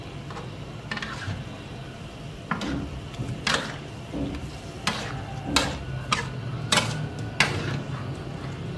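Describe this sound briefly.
Metal spatula scraping and clanking against a steel wok during a stir-fry of shrimp and vegetables, over a steady low sizzle.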